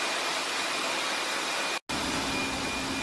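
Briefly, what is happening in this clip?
Steady engine-room din of Wärtsilä 8L50DF dual-fuel ship engines and their machinery running, with a thin high whine held throughout.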